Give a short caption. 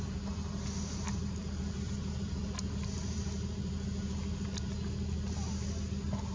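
A steady low motor hum runs throughout.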